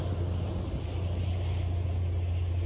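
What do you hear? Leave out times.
MBTA commuter rail diesel locomotive running with a steady low engine drone as it slowly moves a set of passenger coaches past.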